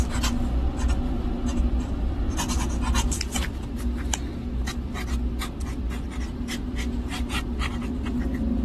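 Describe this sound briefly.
Felt-tip strokes scratching across paper in quick runs.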